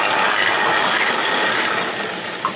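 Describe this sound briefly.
Model railway train with its rolling stock running along the track.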